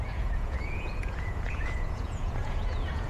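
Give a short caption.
Small birds chirping, short rising and falling notes scattered through, over a low steady rumble.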